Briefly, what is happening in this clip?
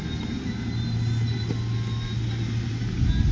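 A steady low rumble of the kind made by a vehicle engine or road traffic, swelling and easing.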